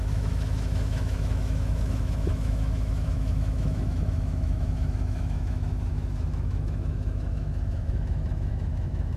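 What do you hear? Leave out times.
Wheat thresher running steadily, a constant low mechanical drone.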